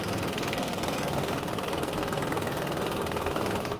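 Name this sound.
impact wrench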